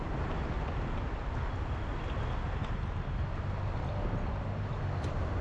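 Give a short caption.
Wind rumbling heavily on a GoPro 10's microphone on a moving bicycle, mixed with passing vehicle noise.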